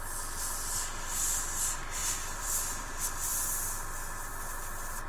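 An airbrush hissing in short spurts as it sprays thinned rust-coloured paint, over a small airbrush compressor running steadily. The compressor's hum stops abruptly near the end.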